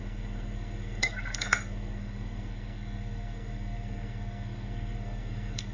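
A paintbrush clinking lightly against a ceramic palette dish while paint is mixed: a short cluster of small clinks about a second in, and a single one near the end. A steady low hum runs underneath.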